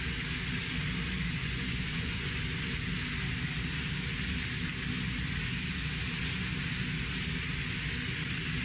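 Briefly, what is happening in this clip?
Beef ribs sizzling on a hot grill, a steady hiss over a constant low mechanical hum.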